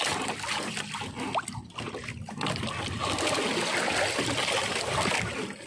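Wet fishing net being hauled hand over hand into a boat, with water dripping and splashing off the mesh in irregular spatters.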